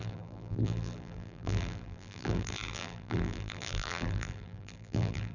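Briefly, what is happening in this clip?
Footsteps on a debris-strewn stairway at a steady walking pace, about eight thudding steps.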